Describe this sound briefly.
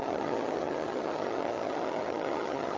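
Freight train hauled by a DB class 151 electric locomotive passing close by.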